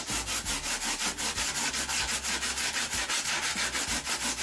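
Stanley Surform small handheld planer scraping pink foam in quick, even back-and-forth strokes, several a second, shaving it smooth for final contouring.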